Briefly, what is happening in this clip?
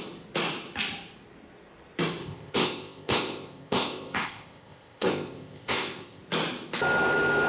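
Hand hammer striking a red-hot Damascus steel billet on a steel anvil block, about a dozen ringing blows at an uneven pace.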